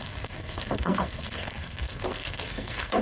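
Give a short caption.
Plastic shrink-wrap crinkling and tearing with scattered small clicks as small plastic yogurt-drink bottles are unwrapped.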